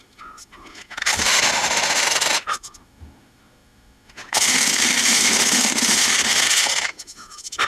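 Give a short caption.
Sandpaper rubbed by hand over an old carved wooden cabinet part, a dry scratchy hiss.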